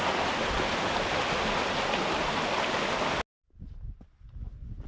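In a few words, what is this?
rushing water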